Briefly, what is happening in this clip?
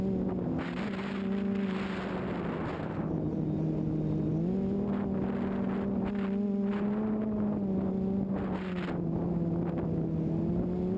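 Brushless motors and propellers of a QAV500 quadcopter whining in flight, the pitch sliding down and up as the throttle changes. Gusts of wind noise come and go over the motor sound.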